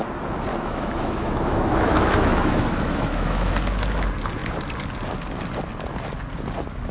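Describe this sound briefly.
An SUV drives past on a wintry road.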